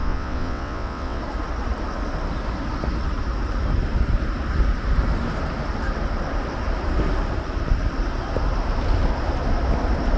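Wind buffeting the microphone of a camera moving along an outdoor path: a steady low rumble with small flutters and no distinct events.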